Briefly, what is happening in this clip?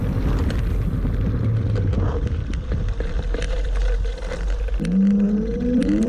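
Qiewa Qpower electric scooter's motor whining at a steady pitch over the rumble of its tyres on a dirt road, with wind on the mounted camera's microphone.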